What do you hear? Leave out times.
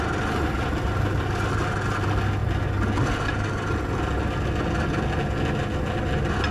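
Benchtop drill press motor running steadily, spinning a polishing pad loaded with polishing compound against a stainless steel flat bar, buffing it toward a mirror finish.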